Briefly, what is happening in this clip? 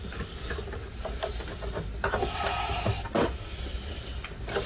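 Hands working on the plastic casing of an Xbox Series X console.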